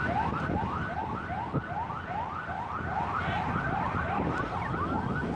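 Ambulance siren sounding a fast yelp: quick rising sweeps, about two to three a second, with a second siren's sweeps overlapping near the end. A steady motorcycle engine and road rumble runs underneath.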